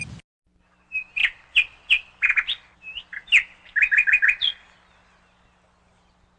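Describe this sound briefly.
Several bird recordings spliced one after another: quick runs of high chirps and trills, each stretch with its own background hiss that starts and stops abruptly.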